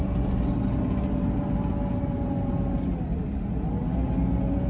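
A vehicle riding along: a loud, steady low rumble with a faint whine that dips and rises again about three seconds in.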